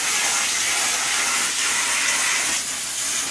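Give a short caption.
Tile-and-grout cleaning wand spraying pressurised water onto the tile and sucking it back up through the vacuum hose: a steady, loud hiss that dips briefly a few times.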